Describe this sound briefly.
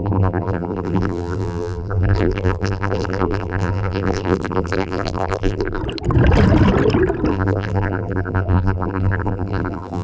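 Scuba diver breathing through a regulator underwater: long gurgling rushes of exhaled bubbles alternate with shorter hissing inhales, several breaths in a row.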